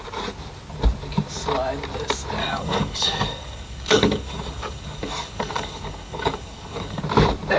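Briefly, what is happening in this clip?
A half-inch wrench and other metal hand tools clinking, knocking and scraping as a bolt in a VW Beetle's interior is worked loose. The sharp knocks are scattered and there are bursts of rattling.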